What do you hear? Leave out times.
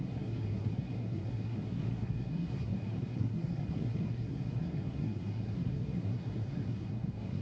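Boeing 777-300ER cabin noise on approach with flaps extended: the GE90 engines and airflow make a steady low rumble, with a thin steady whine over it.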